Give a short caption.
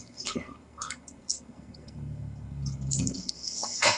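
A person sipping from a wine glass: small scattered mouth and lip clicks.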